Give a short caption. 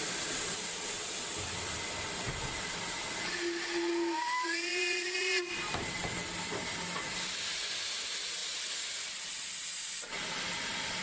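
Steam locomotive blowing off a loud, continuous hiss of steam from its open cylinder drain cocks.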